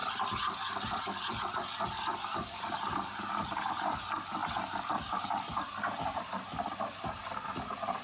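De'Longhi Magnifica S Smart steam wand frothing milk in a stainless jug: a steady hiss of steam with irregular small crackles as the milk foams for a cappuccino.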